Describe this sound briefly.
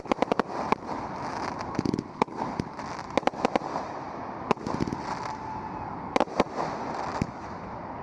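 Consumer firework cake firing a fast barrage of launch thumps and star bursts over constant crackling.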